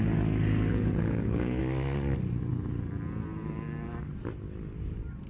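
Enduro motorcycle engine revving hard, rising in pitch, then dropping away sharply after about two seconds and fading as it goes on.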